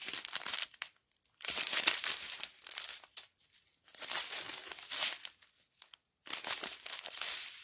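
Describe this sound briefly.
Small clear plastic bags of diamond painting drills crinkling as they are handled one after another, in about eight bursts of rustling with short pauses between.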